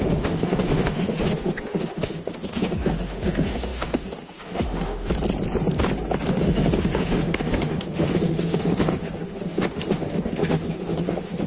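Mountain bike riding downhill over a rough trail: tyres rumbling and the bike rattling with many small knocks, briefly easing about four seconds in.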